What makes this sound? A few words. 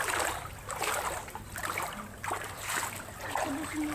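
wading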